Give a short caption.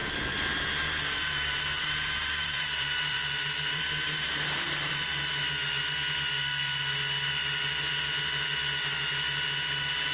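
FPV quadcopter's electric motors and propellers whining steadily, heard close up from the craft's own camera, the pitch shifting a little as the throttle changes.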